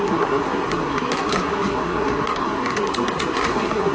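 Light, irregular clicks and scrapes of a metal teaspoon prying at a tight speedometer needle on an instrument cluster, over a steady low hum.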